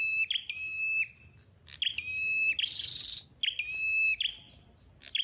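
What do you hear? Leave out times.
Ashy tailorbird (Orthotomus ruficeps) calling.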